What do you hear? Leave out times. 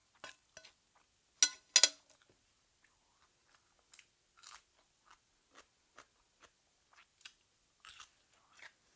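Close-miked mouth sounds of chewing a big mouthful of Indomie Mi Goreng fried instant noodles.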